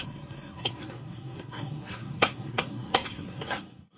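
Two metal forks clinking and scraping against a ceramic plate as cooked chicken breast is shredded: a few sharp clinks over a low background hum. The sound dips out briefly near the end.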